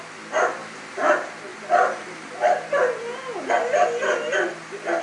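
A dog whining and yelping in short, repeated cries, roughly one to two a second, some sliding up and down in pitch, played through a laptop speaker: the excited dog greeting its returning soldier in a reunion video.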